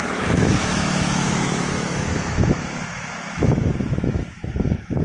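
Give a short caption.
Passing road traffic.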